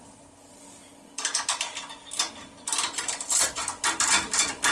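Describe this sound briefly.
A tin-foil impression picking tool rattling and clicking in the keyway of a Securemme K22 euro cylinder lock as it is rocked back and forth.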